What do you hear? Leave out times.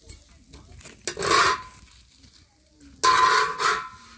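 A metal knife scraping under thin oak-flour flatbread on a hot domed iron griddle, lifting it off: two short scrapes.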